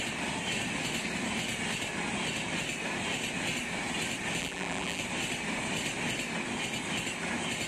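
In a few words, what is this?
train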